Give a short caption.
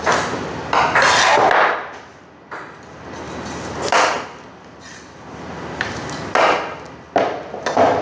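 Knife cutting and scraping through a raw lamb leg on a plastic cutting board: irregular knocks and scrapes of the blade against the board, with pieces of meat and bone set down on it.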